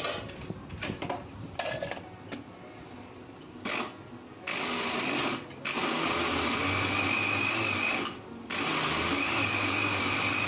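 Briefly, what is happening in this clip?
Electric countertop jug blender grinding a thick milk mixture.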